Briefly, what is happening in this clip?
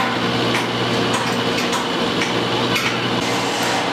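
Construction-site machinery noise: an engine running steadily with a low hum, scattered with short metallic clanks and ticks.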